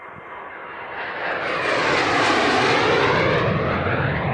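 Low-flying jet aircraft passing close, its engine noise swelling to a loud peak about two to three seconds in, with a hiss that sweeps down and back up in pitch over a deep rumble.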